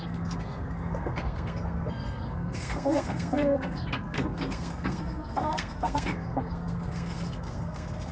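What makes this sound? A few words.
chicken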